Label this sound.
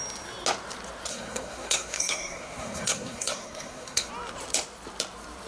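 donkey hooves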